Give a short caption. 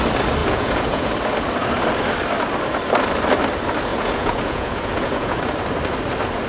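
Steady rumble of a moving motorbike, with road noise and wind buffeting the microphone.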